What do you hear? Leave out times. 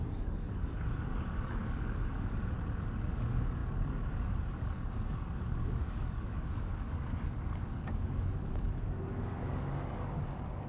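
Heavy truck's diesel engine running at idle: a steady low rumble.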